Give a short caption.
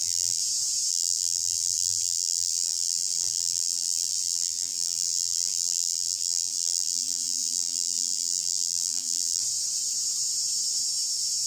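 A steady, high-pitched insect chorus buzzing without a break.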